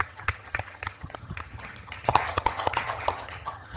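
Audience applauding, scattered claps at first that thicken into fuller applause about two seconds in.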